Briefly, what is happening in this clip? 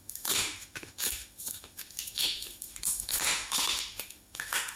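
Glossy slime being squeezed, stretched and pulled apart by hand, giving irregular runs of wet crackling, popping and tearing sounds.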